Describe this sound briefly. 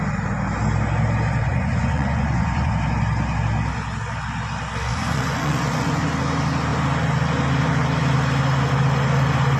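Shantui SD16 crawler bulldozer's diesel engine running steadily under load as the dozer pushes a blade-load of wet earth.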